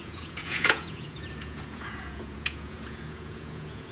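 Umarex Throttle .22 breakbarrel air rifle handled while being readied for the next shot: a loud clack about a second in as the barrel is snapped shut after loading, then a single sharp click a couple of seconds later.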